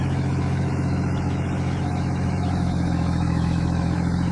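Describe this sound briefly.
John Deere 5050D tractor's three-cylinder diesel engine running steadily under load while it pulls a seven-tine cultivator through dry soil.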